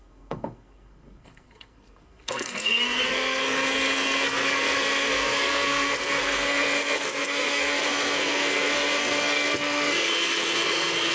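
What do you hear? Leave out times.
Electric hand mixer whipping egg whites into meringue in a glass bowl.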